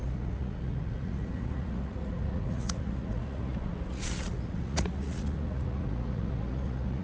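Steady low traffic rumble, with a card sliding into the slot of a wall-mounted metal letterbox about halfway through and a sharp click from the box a moment later.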